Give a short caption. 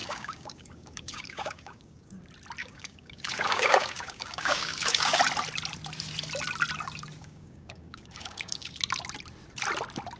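Bath water in a wooden tub trickling and splashing as a bather washes, pouring it over himself from a wrung cloth.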